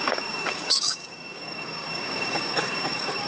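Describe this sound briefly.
A steady high-pitched whine held at two pitches.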